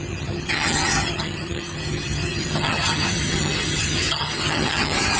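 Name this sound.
tyre mould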